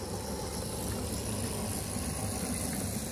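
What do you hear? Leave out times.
A 7¼-inch gauge miniature locomotive running as it pulls log-laden flatcars past.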